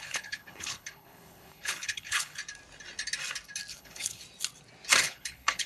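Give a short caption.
Wire grill basket clinking and scraping against a ceramic plate as grilled chicken pieces are pushed off its grate: irregular clicks and scrapes.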